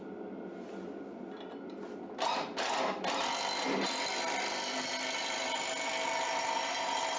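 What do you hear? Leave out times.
Cordless impact driver running on the nut of a lawn edger's blade spindle.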